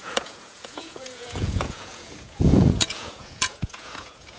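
Dry-tooling gear on rock: steel ice-tool picks and crampon points clicking and scraping sharply several times as the climber places them on small holds. Two low, heavy exhales from the climber come in the middle, the second and louder one just before a click.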